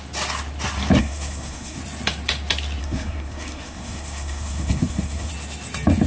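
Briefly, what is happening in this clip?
Damp rice flour being rubbed by hand through a stainless steel mesh sieve, a soft scratchy rubbing broken by several sharp knocks, to break up lumps.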